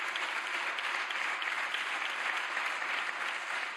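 Steady applause from many people clapping their hands.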